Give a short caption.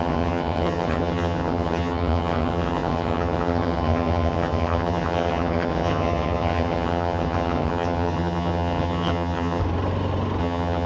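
Motorcycle engine running at a steady pace while riding over a rough, wet dirt track, with scattered clicks and knocks from the bumps.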